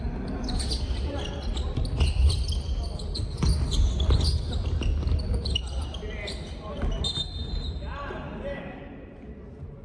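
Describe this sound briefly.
Basketball bouncing on a wooden gym floor during live play, sharp repeated thuds, with players' voices and calls, all echoing in a large hall.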